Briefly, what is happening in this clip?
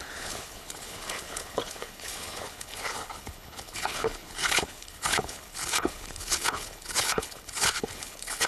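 Chef's knife chopping fresh ginger on a wooden cutting board.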